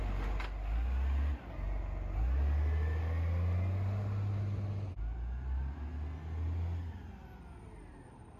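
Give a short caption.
Garbage truck's engine running.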